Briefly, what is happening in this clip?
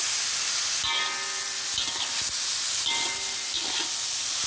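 Chicken and vegetables sizzling in a hot metal pan while being stir-fried. A metal spatula scrapes and clanks against the pan.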